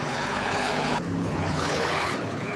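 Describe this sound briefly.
Monster truck supercharged V8 engines running and revving during racing, loud and continuous. The engine pitch climbs and falls repeatedly as the throttle changes.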